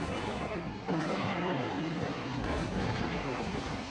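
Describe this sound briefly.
Explosive demolition of a multi-storey concrete office building: about 350 kg of charges going off and the continuous rushing rumble of the building collapsing.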